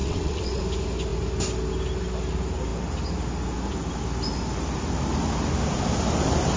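A steady low engine-like hum, with a few faint clicks and short high chirps in the first half; a rushing noise swells in the second half.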